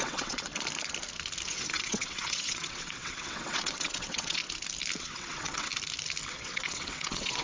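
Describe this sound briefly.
Spring water spraying and spitting from an outdoor faucet, a steady hiss broken by irregular sharp spits and splashes: air is in the newly laid line.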